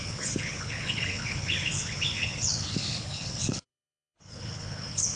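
Birds chirping and calling in short scattered notes over a steady high insect drone, with a few sharp clicks; the sound drops out completely for about half a second just before the middle.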